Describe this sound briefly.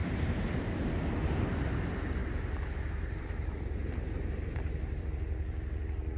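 Surf washing over a cobble beach, with wind rumbling on the microphone.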